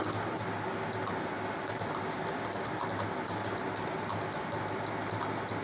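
Typing on the AlphaSmart NEO's keyboard: a quick, irregular run of light key clicks, several a second.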